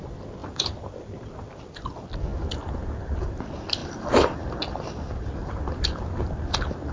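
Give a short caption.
Close-miked chewing and wet mouth sounds of a person eating rice and curry by hand, with many small clicks and smacks.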